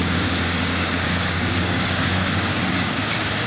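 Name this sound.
wheel loader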